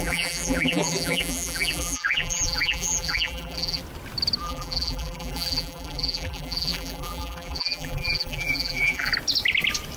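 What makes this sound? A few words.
cricket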